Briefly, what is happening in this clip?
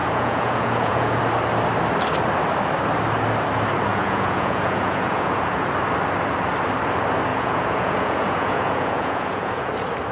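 A train running by: a steady rolling rumble of wheels on rail with a low diesel engine hum underneath and a few sharp clicks.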